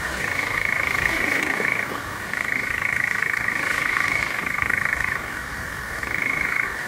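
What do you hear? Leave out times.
Common nightjar churring.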